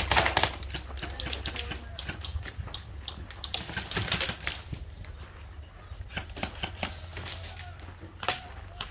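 Airsoft rifles firing in rapid bursts of sharp clicking shots, the loudest burst right at the start and another about four seconds in, with scattered single shots after.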